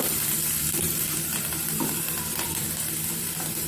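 Chopped tomato, onion and masala sizzling in hot oil in a nonstick pan, stirred and tossed with a slotted plastic spatula. The frying hiss is steady, with scattered light clicks and scrapes where the spatula meets the pan.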